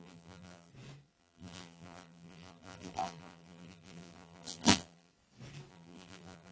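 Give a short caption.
Light handling of wires and plastic connectors on a workbench over a low steady hum.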